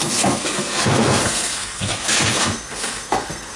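Irregular knocks, clatters and rustling, several strokes about a second apart, from someone off camera rummaging through kitchen storage for food.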